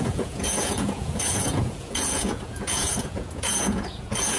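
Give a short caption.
Socket ratchet tightening a seat mounting bolt.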